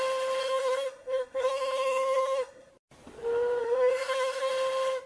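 Steam locomotive whistle blowing long, short, long blasts over a hiss of steam, each long blast sliding up slightly in pitch as it opens. After a short gap the same pattern starts again about three seconds in.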